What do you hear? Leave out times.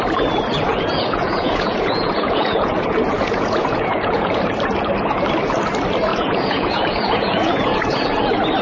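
Waterfall pouring into a pool.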